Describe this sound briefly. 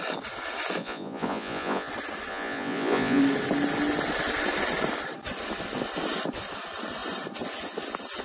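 A hand-held turning tool cutting wood spinning on a large lathe: a steady scraping hiss broken by frequent sharp clicks and ticks.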